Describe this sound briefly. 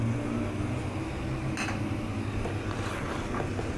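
Wooden spoon stirring and scraping minced meat frying in oil in a steel pot, with scattered knocks of the spoon against the pot over a steady hiss.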